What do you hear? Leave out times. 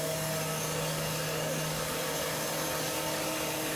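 Fadal VMC 6030 vertical machining center running under power.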